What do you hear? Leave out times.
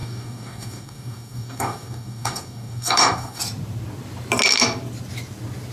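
Hands handling parts of a benchtop jointer that is not running: a few light clicks and short scraping rustles.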